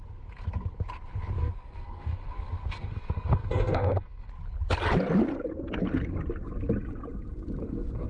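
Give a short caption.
Small fishing boat's engine running steadily.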